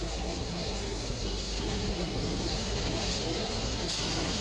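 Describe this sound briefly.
Running noise heard inside an R211 subway car in motion: a steady low rumble of wheels on rail with a hiss over it.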